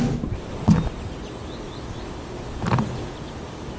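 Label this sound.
footsteps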